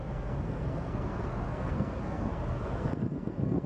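Wind buffeting the microphone: a rough, uneven rumble with hiss. About three seconds in, the hiss thins out and the rumble turns gustier.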